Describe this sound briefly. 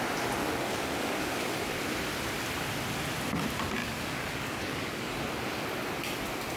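Steady rain falling. A few sharp clicks and knocks stand out.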